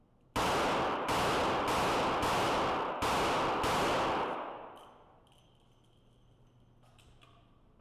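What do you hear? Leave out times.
Revolver fired in three quick strings of about six shots each, with pauses between strings. Each string ends in a long echoing tail from the indoor range.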